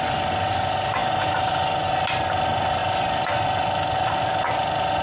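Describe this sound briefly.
Metal hand tools clinking and knocking against a partly dismantled engine: about a dozen sharp, separate metal knocks at irregular intervals.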